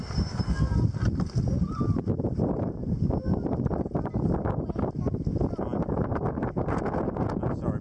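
Wind buffeting the microphone, with scattered knocks and bumps as children climb into a kayak from a dock. Children's voices are heard in the first two seconds.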